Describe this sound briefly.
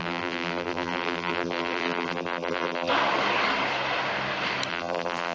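Boeing B-17G Flying Fortress's four Wright R-1820 Cyclone radial engines at full takeoff power during the takeoff roll and lift-off: a steady propeller drone.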